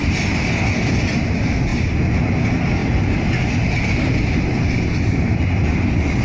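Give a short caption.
Heavy freight train's cars passing at close range: a steady low rumble of steel wheels on rail, with a continuous high squeal over it.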